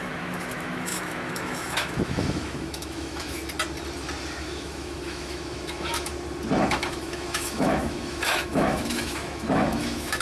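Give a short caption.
Thin stainless steel rods clanking and ringing against a steel bench bending jig and each other as they are bent by hand into hooked frames.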